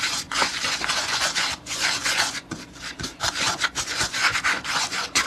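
A small spatula scraping and stirring dry, crumbly frosting mix around a plastic bowl. It makes a gritty rubbing in repeated strokes, with short breaks about once a second. The mix has only about half a teaspoon of water in it and has not yet turned smooth.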